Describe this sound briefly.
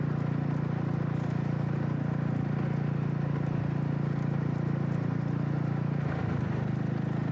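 Wolf Rugby 150cc scooter's single-cylinder engine running steadily at low speed.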